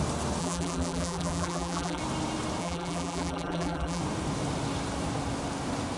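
Torrential downpour: a steady, even rush of heavy rain driven by strong wind.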